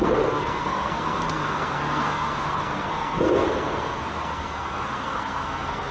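Steady hum of road traffic on the bridge overhead, with two short, louder thumps about three seconds apart.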